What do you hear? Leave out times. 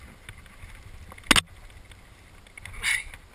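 Wind buffeting and handling noise on a head-mounted camera's microphone while a climber moves on granite.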